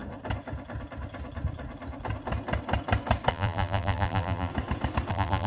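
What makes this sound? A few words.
tractor engine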